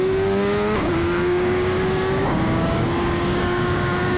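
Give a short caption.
BMW S1000RR's inline-four engine running at road speed.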